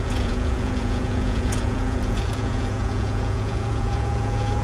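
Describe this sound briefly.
A vehicle's engine running under way over steady road rumble, with scattered light clicks.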